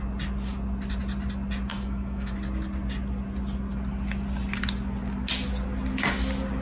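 Felt-tip marker scratching on paper in many short, quick strokes. Near the end come two sharp plastic clicks as the markers are handled and set down.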